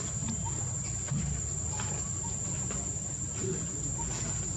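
Steady, high-pitched drone of an insect chorus, with a few faint scattered ticks and scuffs.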